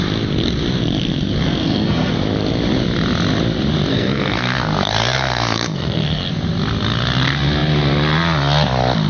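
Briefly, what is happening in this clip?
Racing quad bikes' engines at full throttle, the pitch climbing and falling again and again as the riders accelerate, shift and back off through the corners, with more than one machine running at once.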